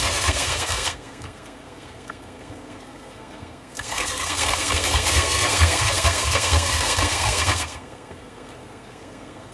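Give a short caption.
Daikon radish being grated by hand on a grater.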